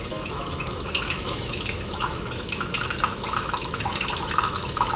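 Keurig single-serve coffee maker brewing: a thin stream of coffee pouring and spattering into a ceramic mug over the machine's steady low hum.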